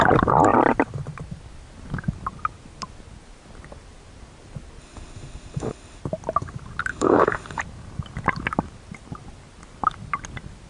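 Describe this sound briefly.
Underwater sound picked up by a diving camera: scattered sharp clicks and knocks.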